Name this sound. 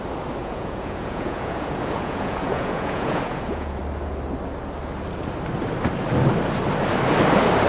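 ocean waves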